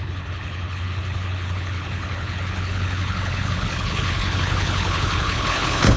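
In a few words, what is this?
diesel engine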